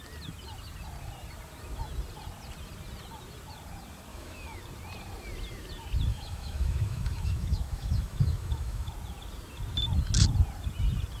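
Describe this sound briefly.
Birds calling in the bush: many short arching chirps and a string of repeated short calls.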